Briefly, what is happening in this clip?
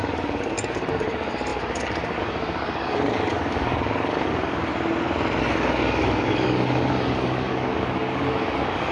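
Vento GT 250 motorcycle engine idling steadily.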